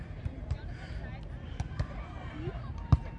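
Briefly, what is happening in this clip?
Several sharp slaps of hands and forearms striking a beach volleyball during a rally.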